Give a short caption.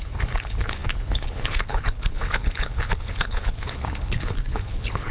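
Close-miked chewing and biting of grilled skewered meat: an irregular, steady run of mouth clicks and crunches.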